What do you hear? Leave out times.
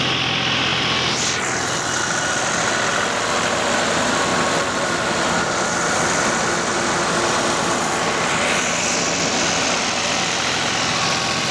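New Holland Ghazi 65 hp tractor's diesel engine running steadily under load, belt-driving a thresher that is threshing mustard.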